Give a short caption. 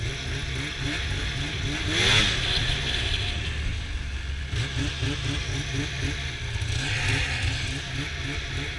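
2015 Arctic Cat ProCross 800 snowmobile's two-stroke twin engine running at part throttle, its pitch wavering as the sled moves.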